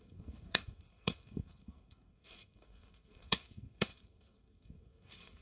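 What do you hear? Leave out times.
Large knife cutting garlic cloves on a wooden block: sharp, irregular knocks of the blade against the wood, with rustling and crinkling between the strokes.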